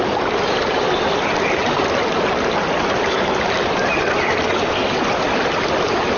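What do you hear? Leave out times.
Stream water flowing steadily.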